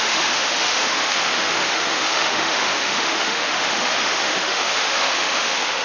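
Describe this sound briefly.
Ocean surf breaking and washing in.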